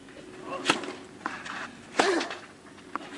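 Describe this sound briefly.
Tennis racquets striking the ball on a clay court.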